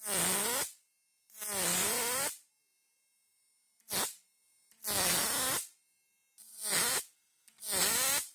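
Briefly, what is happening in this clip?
Analog transistor fish-shocker inverter arcing as its output lead is touched to a metal plate: seven short buzzing sparks, each one's pitch dipping and rising again.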